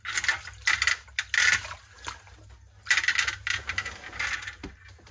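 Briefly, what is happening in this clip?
Water splashing with light clinks at an ice-fishing hole, in several short irregular bursts, as a hooked burbot is brought up to the surface.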